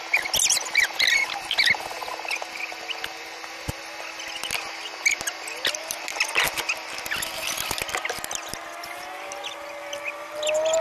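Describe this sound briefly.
Plastic and metal dishes clattering and knocking as they are handled.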